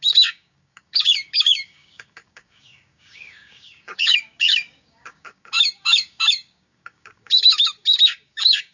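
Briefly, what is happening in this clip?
Caged common myna calling: short runs of two to six rapid, harsh chattering notes, repeated over and over with brief pauses between them.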